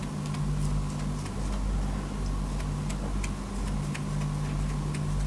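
Scattered small clicks and crackles as fingers press and poke a slime with a dried crust in a ceramic dish, coming more often near the end, over a steady low hum.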